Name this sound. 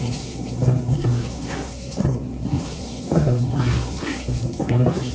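food handling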